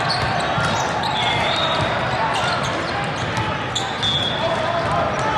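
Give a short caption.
Indoor volleyball match din in a large echoing hall: many overlapping voices, with occasional sharp volleyball hits and short sneaker squeaks on the sport-court floor.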